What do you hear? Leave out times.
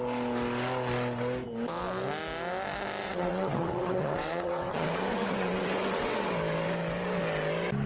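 Off-road 4x4's engine running hard at high revs.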